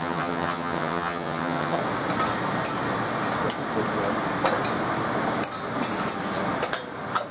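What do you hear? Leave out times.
Food sizzling on a hot steel teppan griddle while metal spatulas scrape, tap and clink against the plate as okonomiyaki and noodles are turned and lifted.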